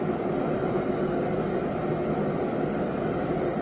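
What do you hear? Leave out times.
Glass electric kettle heating water toward the boil: a steady hiss of forming bubbles.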